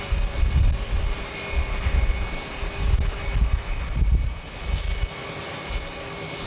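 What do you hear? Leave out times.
Jet airliner engines running steadily at taxi power, a faint whine and rush, with gusts of wind buffeting the microphone.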